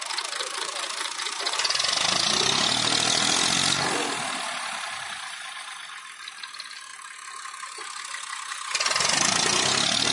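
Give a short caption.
Massey Ferguson tractor's diesel engine revving hard in three long bursts and one short one, dropping back toward idle in between, while the tractor pulls on a rope hitched to a felled tree trunk.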